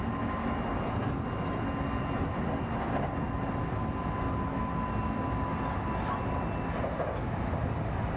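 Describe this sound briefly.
Kintetsu 5200 series electric train heard from inside motor car Mo 5257 while running at speed: a steady rumble of wheels on rail with a faint, even motor whine.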